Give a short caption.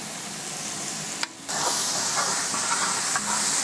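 Ginger-garlic paste sizzling in hot oil with onions and tomatoes in a large wide urali, stirred with a metal ladle that scrapes across the pan.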